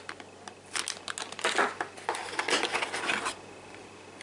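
Clear plastic packaging bag crinkling and rustling as it is handled, in irregular bursts that die down after about three and a half seconds.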